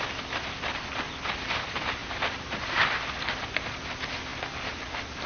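Quick, irregular patter of running footfalls as a cheetah chases down a Thomson's gazelle on dry ground, over a steady hiss.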